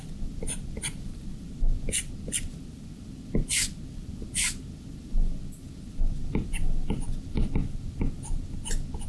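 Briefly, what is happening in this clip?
Stylus tip tapping and scratching on the glass screen of a 12.9-inch iPad Pro while drawing, in many quick, irregular short strokes.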